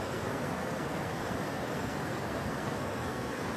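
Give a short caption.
Fast river water rushing over and around rocks in shallow rapids.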